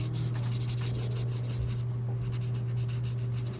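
L'emouchet alcohol marker nib scratching across paper in quick, short back-and-forth colouring strokes, with a brief pause about halfway through. A steady low hum runs underneath.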